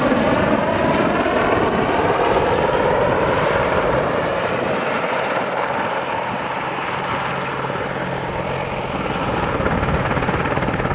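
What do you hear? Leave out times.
Apache attack helicopter flying past.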